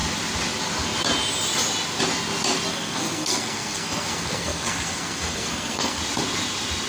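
Butcher's cleaver and knife striking beef on a wooden log chopping block: several sharp knocks at irregular intervals over steady background noise.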